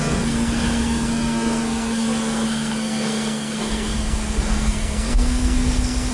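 FMS Beaver RC model plane's electric motor and propeller running with a steady drone, stepping up in pitch about five seconds in as the throttle is opened. Wind buffets the onboard microphone with a low rumble and one sharp thump near the end.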